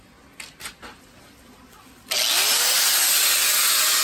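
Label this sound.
angle grinder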